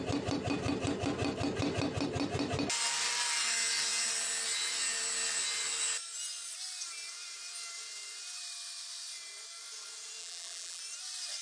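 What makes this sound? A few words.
power hammer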